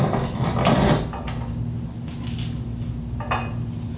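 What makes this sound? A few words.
grain mill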